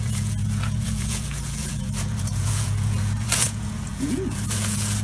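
Clear plastic wrapping crinkling and rustling in short bursts as a hatchet is unwrapped from it, over a steady low hum. A brief low voice sound comes about four seconds in.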